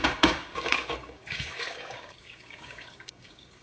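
Liquid being poured into a glass blender jar holding fruit and ice, with a few knocks and clinks in the first second. The pour dies away a little past halfway.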